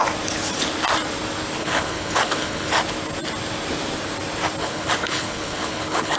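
Pen drawing on paper: short, irregular strokes and scratches of the tip across the sheet, with a sharper tap about half a second in.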